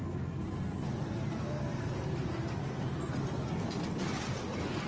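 Steady mechanical rumble of a kiddie car ride running, with a hiss that comes in about four seconds in.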